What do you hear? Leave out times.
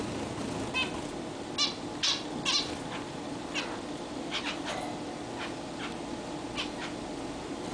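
Zebra finches calling: short, nasal, honking beeps, about thirty of them, coming singly, in pairs or in quick clusters at irregular intervals, over a faint steady hum.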